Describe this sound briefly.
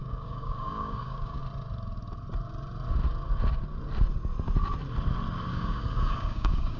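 Off-road vehicle engine running under load as it drives, its pitch rising and falling repeatedly with the throttle, with a few short knocks along the way.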